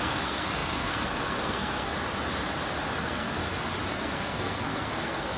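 Steady, even rushing noise of distant jet aircraft engines at the airport.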